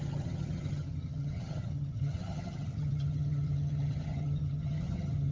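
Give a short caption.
Rock-crawler buggy's engine running under load, its revs rising and falling in slow waves as the throttle is worked over rock ledges.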